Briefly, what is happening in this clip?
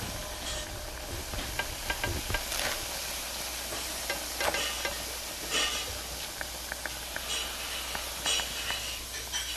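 Noodles sizzling in a wok over a steady hiss, with a metal spatula and ladle scraping and clanking against the pan many times as the food is stir-fried.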